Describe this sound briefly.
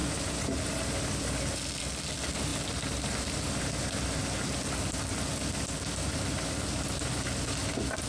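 Plantain slices sizzling steadily as they fry in oil in a nonstick frying pan, with a few light clicks and scrapes of a metal fork turning them over.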